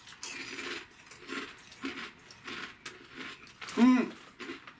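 Kettle-style potato chip crunching as it is bitten and chewed, a run of sharp, irregular crackles, with a short hummed voice sound about four seconds in.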